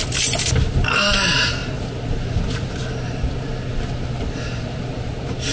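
Steady low hum of the camper van's ventilation fan, with soft knocks and rustling as a person shifts and settles back on a cushioned bench, and a brief grunt-like vocal sound about a second in.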